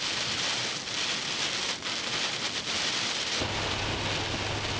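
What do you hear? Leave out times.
Heavy rain pelting a moving car's windshield and roof, heard from inside the cabin as a loud, steady hiss over road noise.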